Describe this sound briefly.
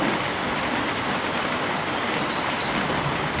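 Steady rain falling, an even hiss that holds unchanged throughout.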